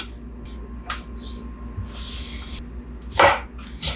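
Chef's knife chopping vegetables on a wooden butcher-block cutting board: a few separate sharp knocks of the blade hitting the board, the two loudest about a second apart near the end.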